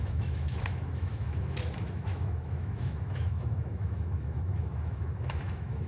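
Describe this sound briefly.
Hushed indoor bowls-arena ambience while a bowl runs up a portable carpet rink: a steady low hum with a few small, faint clicks.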